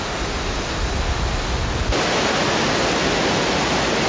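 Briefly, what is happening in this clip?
Water rushing into a flooding dry dock through openings in its walls and floor.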